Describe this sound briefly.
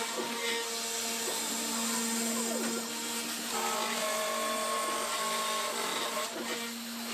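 DIY CNC router's small air-cooled spindle milling MDF at 3 mm per pass over a steady hum, with the stepper motors whining and sliding up and down in pitch as the axes move. At this pass depth the machine is struggling.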